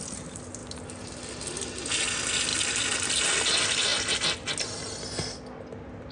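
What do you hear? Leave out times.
Water squirting out of a squeezed spiky rubber dog ball and splashing into a kitchen sink in irregular spurts.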